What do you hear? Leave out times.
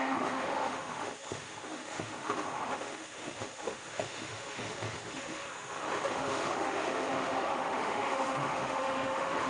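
Hand-held immersion blender running in a stainless steel bowl, puréeing cooked pumpkin into a cake batter. The motor swells and eases in several stretches as it works through the mix.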